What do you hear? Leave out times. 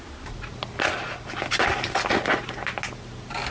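Plastic packaging crinkling and rustling in irregular bursts as groceries are unpacked and handled, with scattered light knocks and taps.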